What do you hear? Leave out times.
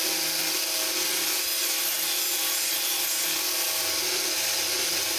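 Angle grinder running with its abrasive disc pressed against a rusty steel kitchen knife blade, grinding off the rust: a steady motor whine under a harsh, even grinding hiss.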